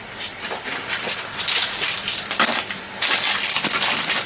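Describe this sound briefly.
Grocery packages being set down on a wooden countertop: scattered knocks of boxes and packets touching down.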